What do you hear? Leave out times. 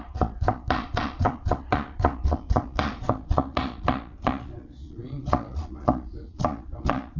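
A large kitchen knife chopping watermelon rind on a plastic cutting board.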